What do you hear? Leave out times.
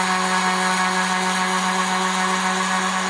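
Ridgid 18V cordless random orbital sander running steadily at its highest speed setting (6), with a steady motor hum. It stands on its battery with a block of wood held against the spinning pad, sanding the wood's end flat.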